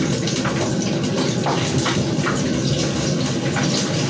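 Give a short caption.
Kitchen tap running steadily, with a few light knocks of handling mixed in.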